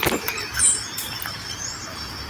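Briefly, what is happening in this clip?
A jacu (a guan) pecking grain right at the microphone.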